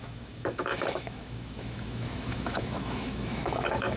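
A few faint, short clicks and knocks, scattered over a low steady hiss.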